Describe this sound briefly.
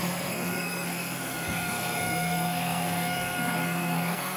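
Fakir Darky upright stick vacuum cleaner running steadily while its floor head is pushed over a laminate floor: an even motor hum with a few held tones.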